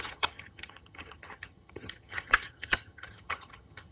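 Close handling noise of a thin metal chain being threaded through a small leather key wallet. The chain links give scattered light clicks and clinks, with soft rustling, and a couple of sharper clicks a little past halfway.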